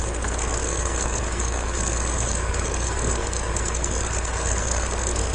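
Steady low hum with a constant hiss, with no distinct sound event standing out.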